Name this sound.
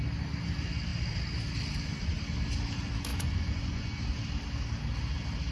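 ambient noise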